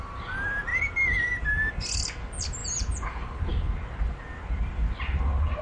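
Garden birds singing: a wavering whistled phrase about half a second in, then a few short, very high chirps, with fainter calls later, over a steady low rumble.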